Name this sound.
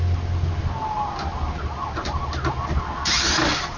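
electric screwdriver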